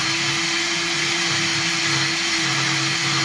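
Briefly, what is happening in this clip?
Ninja personal-size blender motor running at high speed, blending frozen mixed berries and spinach into a smoothie.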